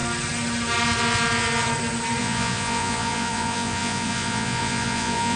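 Drone's electric motors and propellers whirring: a steady hum at a constant pitch.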